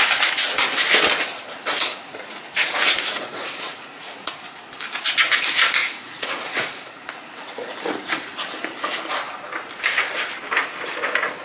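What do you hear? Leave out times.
Paperback book being handled and leafed through.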